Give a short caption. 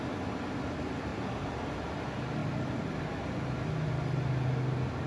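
Running machinery.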